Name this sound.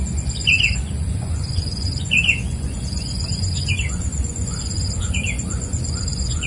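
birds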